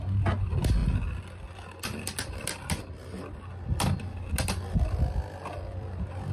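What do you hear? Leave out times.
Two Beyblade spinning tops battling in a plastic Beyblade Burst QuadStrike stadium.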